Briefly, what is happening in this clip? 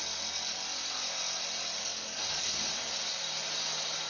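Model of Hero's steam engine (aeolipile) running: a steady hiss of steam from its spinning jets over a gas burner, with a low mechanical hum.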